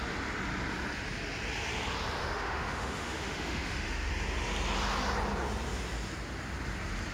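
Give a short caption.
Road traffic: cars passing one after another, each swelling and fading.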